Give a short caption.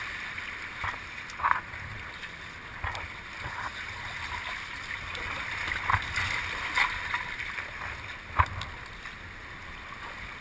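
Kayak paddling on sea swell.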